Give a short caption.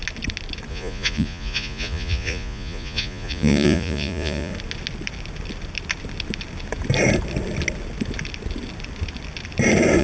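Muffled underwater noise through a GoPro HERO 2's waterproof housing.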